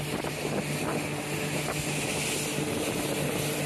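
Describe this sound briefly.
Yamaha jet boat's engine running steadily, a constant drone held at one pitch, over a steady rush of wind and water noise.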